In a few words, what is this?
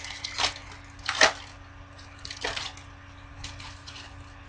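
foil wrapper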